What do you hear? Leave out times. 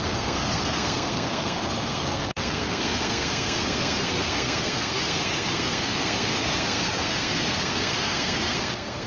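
Waterfall pouring over granite into a rocky mountain-stream pool: a steady, loud rush of water.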